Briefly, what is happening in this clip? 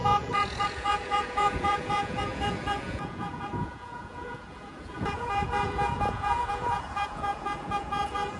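Car horns beeping in a celebratory motorcade.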